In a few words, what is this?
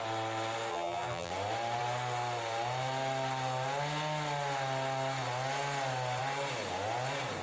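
chainsaw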